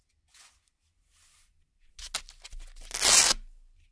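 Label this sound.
velcro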